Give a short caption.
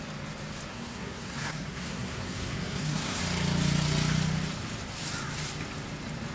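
Plastic bags rustling and crinkling as they are handled, over steady road traffic.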